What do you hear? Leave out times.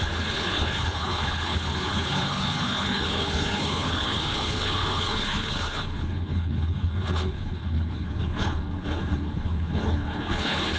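Aston Martin V8 Vantage GT4 race car's V8 engine at racing speed, heard inside the cockpit, revving up through the gears under full throttle.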